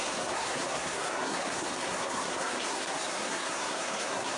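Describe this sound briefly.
Heavy rain pouring steadily onto a tent canopy and wet paving, with a few louder individual drops.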